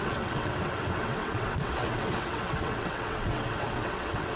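Steady low engine hum, with a few sharp knocks from work on a removed truck tire, the loudest a little under two seconds in.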